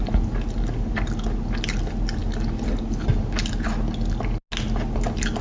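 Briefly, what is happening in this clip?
Close-up chewing and biting of mutton biryani eaten by hand: wet mouth clicks and smacks at an irregular pace, over a steady low hum.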